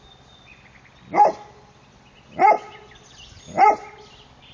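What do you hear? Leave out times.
A dog barking.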